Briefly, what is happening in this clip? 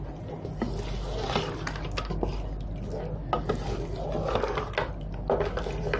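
A spoon stirring thick gravy in a steel pot, scraping and clinking irregularly against the metal sides and bottom, with a wet squelch of the sauce as fresh cream is mixed into a mutton curry.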